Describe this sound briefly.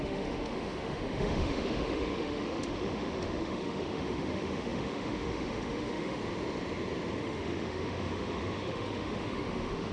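Steady rushing of water pouring over a low-head dam and churning in the river below it.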